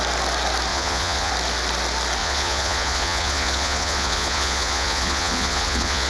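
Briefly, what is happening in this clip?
Large crowd applauding steadily, a dense, even clatter of many hands clapping at once.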